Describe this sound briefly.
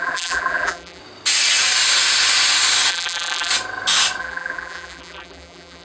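Dual-action airbrush spraying black acrylic paint in many short bursts of hiss.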